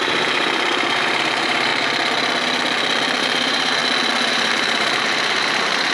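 Corded reciprocating saw running steadily, its fine-tooth 18 TPI bi-metal DeWalt blade cutting through 2-inch foil-faced foam insulation board.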